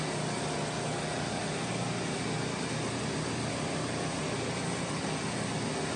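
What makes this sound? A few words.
refrigeration compressor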